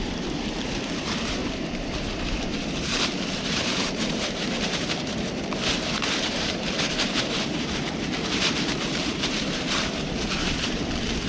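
Onion and red pepper sizzling in a small wok on a camping stove, with occasional louder crackles and a low wind rumble on the microphone.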